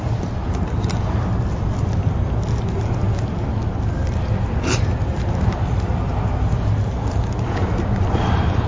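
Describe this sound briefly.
Plastic shrink-wrap crinkling and tearing in short, sharp crackles as it is peeled off a sealed box of trading cards. A steady murmur of crowd chatter runs underneath.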